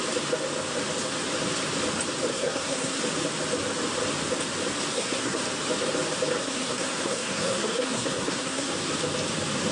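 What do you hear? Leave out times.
Heavy rain pouring down steadily, a dense, even hiss of falling water.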